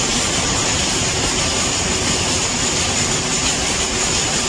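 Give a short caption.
Multi-colour printing press for shrink film running: a steady mechanical whirr with a constant high-pitched whine.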